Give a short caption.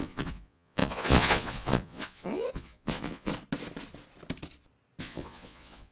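Bursts of thumps and clattering knocks, several in quick succession each time, with short silent gaps between the bursts.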